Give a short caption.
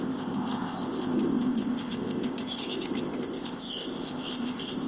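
Birds chirping and calling here and there over a steady, very fast high-pitched chirr and a low, even rushing background: a nature ambience of birdsong.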